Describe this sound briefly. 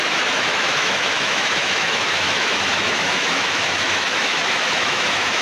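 Heavy tropical rain pouring down in a steady, even hiss.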